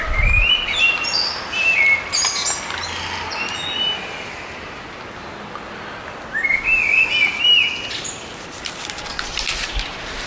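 Small songbirds chirping in short, repeated phrases, in two bouts: over the first few seconds and again about seven seconds in. A few light clicks come near the end.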